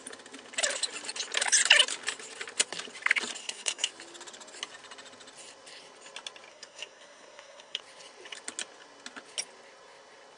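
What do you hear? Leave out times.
Copper plumbing being cut and a tee fitted: scattered clicks, taps and scrapes of tools and pipe.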